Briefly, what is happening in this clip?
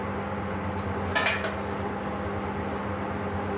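Ground pepper being shaken from a plastic shaker onto minced pork in a ceramic bowl.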